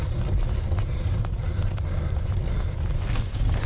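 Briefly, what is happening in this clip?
Wind buffeting the microphone of a camera riding on a moving bicycle, heard as a gusty low rumble mixed with tyre noise on the road surface, with scattered light ticks and rattles.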